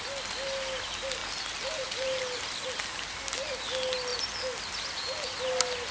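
A dove cooing, repeating a three-note phrase (short, long, short) about every second and a half, with fainter chirps from small birds.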